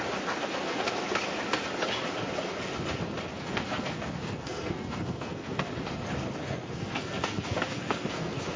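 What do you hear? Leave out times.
Steam-hauled passenger train on the move, heard from an open carriage window: wheels clicking over the rail joints over a steady rumble of the coaches running on the track.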